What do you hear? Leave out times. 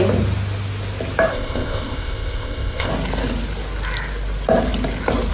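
Wooden spoon stirring a thick vegetable curry in an earthenware pot, scraping and knocking against the clay, over a faint sizzle of cooking.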